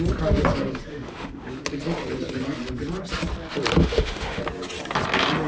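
Cardboard packaging being handled and rubbed, with a few light clicks early on and one loud thump about four seconds in, under quiet background talk.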